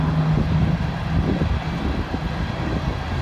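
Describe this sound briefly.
A heavy engine runs with a steady low hum over a rumble.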